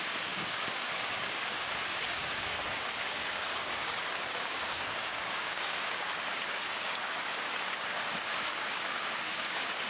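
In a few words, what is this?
fish splashing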